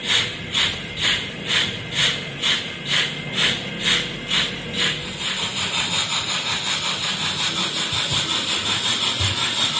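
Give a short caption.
Sound decoder in a Roco model of an Italian State Railways Gr.880 steam tank locomotive.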